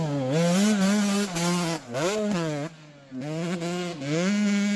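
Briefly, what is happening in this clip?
KTM SX 125 two-stroke single-cylinder motocross engine revving hard under a rider.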